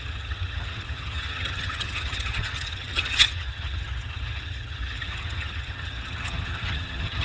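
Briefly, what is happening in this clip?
Mountain bike rolling fast down a dirt singletrack, with tyre noise on the loose dirt and the bike rattling and knocking over bumps, a few sharper knocks standing out. Wind buffets the microphone throughout with a low rumble.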